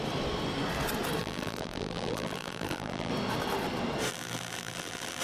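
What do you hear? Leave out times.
Radio-controlled scale model farm machines running, their small electric motors and gearboxes whining.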